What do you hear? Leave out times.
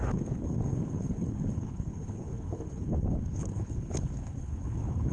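Wind buffeting a helmet-mounted microphone over a Royal Enfield motorcycle engine running on a rough gravel track.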